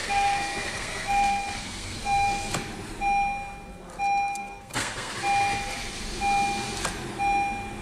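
Honda City's dashboard warning chime repeating about once a second, eight even tones, with a couple of sharp clicks between them.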